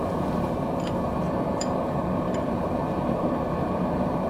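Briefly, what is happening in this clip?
Steady rushing noise of a running forge, with a few faint, sharp metallic clicks.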